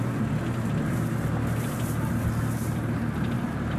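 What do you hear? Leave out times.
Farm machine engines running steadily with an even low hum, a small tracked mud tractor and a Kubota combine harvester working in the rice field.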